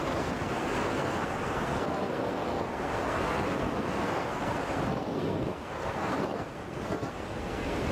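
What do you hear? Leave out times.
Steady rush of airflow on the microphone of a camcorder taped to a hang glider's control bar in flight.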